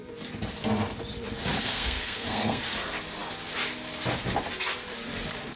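Plastic wrapping rustling and crinkling while a subwoofer is unpacked from its cardboard box, with a few dull knocks of the box being handled.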